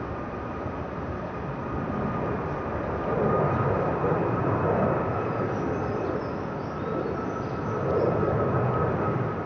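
A steady mechanical drone with a thin, steady whine above it, swelling and easing a little twice.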